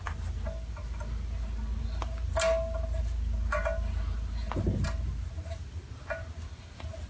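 Sharp metallic clicks and short rings as a steel hex key turns in and is reseated in the cap screws of a steel barrel vise, tightening it on the barrel. The clicks come singly at uneven gaps, the loudest a little under two and a half seconds in.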